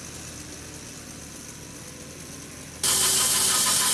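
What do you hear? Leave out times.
A loader's engine running.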